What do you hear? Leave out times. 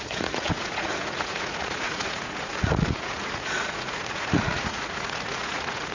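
Steady rain falling on pavement, an even hiss with fine patters.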